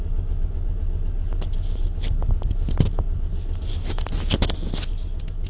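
Steady low background hum, with a scatter of sharp clicks and taps between about one and a half and four and a half seconds in.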